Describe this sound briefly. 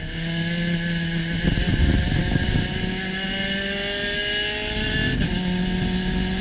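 Spec Racer Ford Gen3's four-cylinder engine under full-throttle acceleration.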